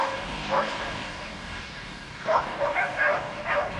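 Dog yapping in short, high barks: a couple at first, then a quick run of several about two and a half seconds in.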